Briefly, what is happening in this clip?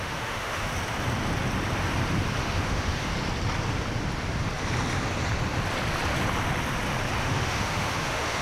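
Ocean waves breaking and surf washing, with wind buffeting the microphone and the low drone of outboard boat engines under it.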